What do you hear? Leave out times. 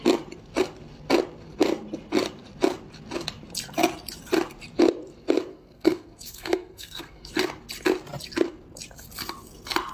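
Hard ice being chewed.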